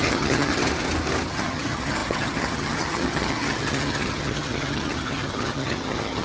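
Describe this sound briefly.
Märklin CS 65/13020 0-gauge tinplate electric locomotive running along tinplate track with its coaches: a steady whirr of the motor and rumble of wheels on the rails, growing louder and fainter as the train moves along.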